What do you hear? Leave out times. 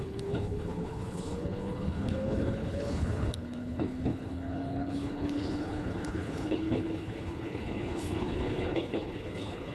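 Keikyu 1500 series electric train standing with a steady hum.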